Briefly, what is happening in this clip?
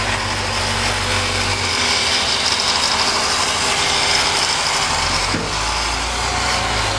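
Snowplow truck's engine running as it works the lot, its note shifting up and down several times, over a steady rush of wind noise.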